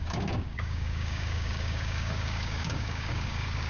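Car hood release pulled and the hood unlatching: a quick cluster of clicks and a thud about half a second in, then another sharp click near three seconds, over a steady low hum.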